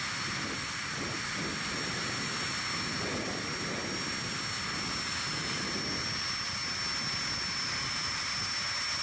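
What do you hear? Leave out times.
Narrow belt file sander starting up and running with a steady high whine.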